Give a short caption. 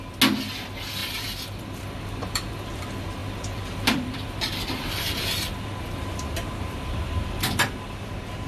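Chef's cleaver knocking on a wooden chopping block while slicing marinated goose breast.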